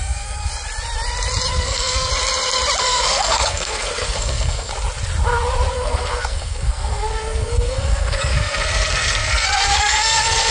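Brushless electric RC outrigger boat running fast across a lake, its motor whine rising and falling in pitch as it runs past and the throttle changes, loudest twice. A low wind rumble on the microphone underneath.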